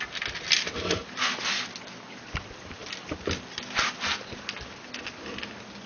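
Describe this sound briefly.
Several cats eating dry kibble from a shared dish: irregular crunching and clicking of the kibble against the dish, thicker in a few short clusters.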